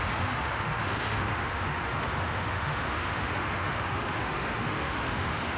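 Steady outdoor background noise with no distinct mechanical rhythm, and a faint single click about a second in.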